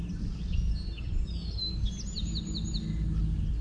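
A brief splash at the start as a released fish hits the water, then small birds chirping in short, quick notes, including a rapid run of four, over a steady low rumble.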